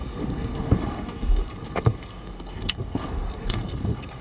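A couple kissing: scattered lip smacks and small clicks over a low, steady rumble.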